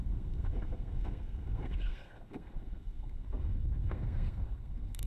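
Wind rumbling on the microphone aboard a small fishing boat, with water lapping at the hull and scattered small knocks. Two short, sharp bursts of high noise come near the end, the second just before it ends.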